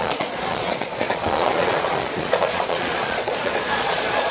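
A JR Series 383 limited-express electric train passing close on the adjacent track, heard from inside a moving Series 115 train: a loud rush of air and wheel noise, with wheels clattering over rail joints.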